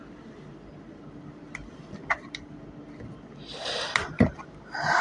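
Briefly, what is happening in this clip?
Small plastic clicks and knocks from a powdered coffee creamer container with a flip-top cap being handled on a kitchen counter.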